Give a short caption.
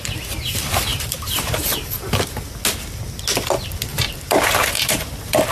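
Short machete chopping and trimming a green wooden branch against a wooden stump.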